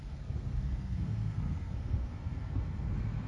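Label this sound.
car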